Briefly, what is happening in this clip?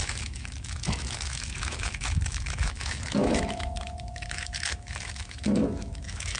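Handling and unwrapping the pieces of a fire starter kit: packaging crinkling and tearing, rubbing, and scattered light clicks and knocks, with a few louder short knocks.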